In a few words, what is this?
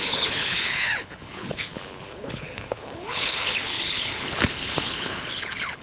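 handling noise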